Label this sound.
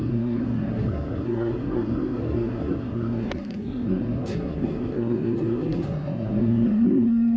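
elevator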